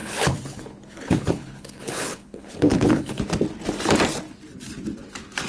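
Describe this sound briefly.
A cardboard trading-card box being handled: irregular thunks and scrapes, with plastic bubble-wrap packing rustling.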